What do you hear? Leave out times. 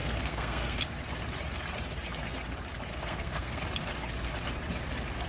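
Steady trickle of running water from a backyard koi pond.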